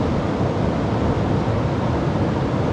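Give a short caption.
Fast river water rushing steadily over a shallow, rocky riffle: an even, unbroken hiss.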